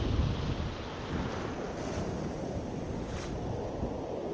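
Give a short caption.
Ocean surf breaking and washing up a sandy beach, with wind on the microphone.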